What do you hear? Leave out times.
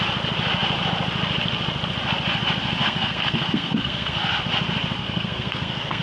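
Water gushing steadily through a Gold Hog highbanker sluice over the throb of its small pump engine.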